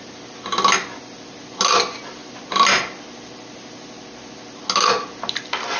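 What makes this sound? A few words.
foot switch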